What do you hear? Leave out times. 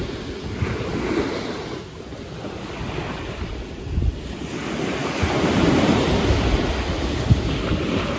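Waves washing onto a sandy beach.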